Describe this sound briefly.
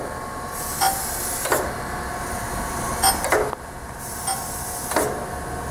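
Acer AGS-1020AHD surface grinder running under power.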